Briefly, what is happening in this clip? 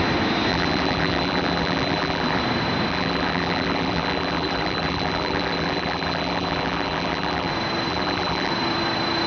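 Boeing 767-300's twin turbofan engines at takeoff thrust as the airliner accelerates down a wet runway and rotates.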